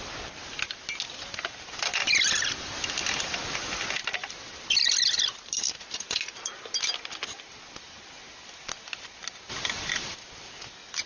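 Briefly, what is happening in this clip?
A string of short workshop sounds from hands-on work on diesel engine parts.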